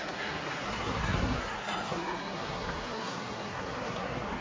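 Small mountain stream running over rocks and a little cascade: a steady rush of water, with a brief low rumble about one and a half seconds in.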